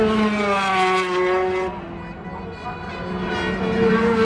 Castle Donington, UK - British Motorcycle Grand Prix 2001 ...
500cc motorcycle race ... part two ... Starkeys ... Donington Park ... the race and associated noise ... Sony ECM 959 one point stereo mic to Sony Minidisk ...